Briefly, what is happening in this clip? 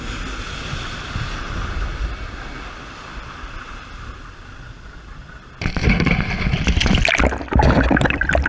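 Sea water.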